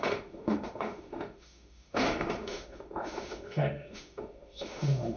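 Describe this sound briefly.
Plastic housing sections of a Roomba S9 self-emptying base being pushed and fitted together by hand: a run of plastic clicks, knocks and rubbing.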